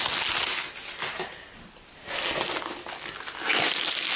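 Rustling and crinkling of the plastic wrap around a rolled diamond-painting canvas as it is handled and lifted, quieter in the middle and louder again near the end.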